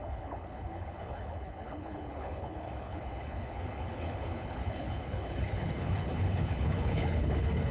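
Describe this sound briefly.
South Western Railway Class 455 electric multiple unit arriving at the platform.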